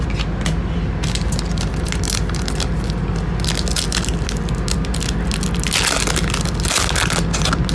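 Foil wrapper of a 2016 Donruss football card pack being torn open and crinkled by hand. It starts with scattered crackles and turns into loud, dense crinkling in the last three seconds.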